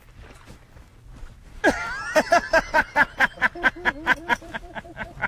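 A person's sudden yelp about two seconds in, followed by a long run of excited laughter, steady short "ha"s at about six a second.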